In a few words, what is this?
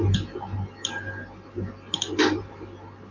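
computer mouse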